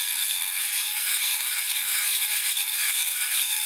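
Sliding miter saw running at full speed with a steady high whine, its blade nibbling a depth-limited notch into a wooden block.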